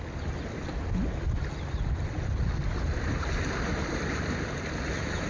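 Wind buffeting the microphone in irregular low gusts, over a steady hiss of sea and wind that swells for a couple of seconds about halfway through.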